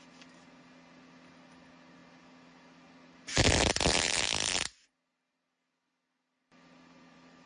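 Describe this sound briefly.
Welding machine humming steadily, with scattered clicks and clinks of handling.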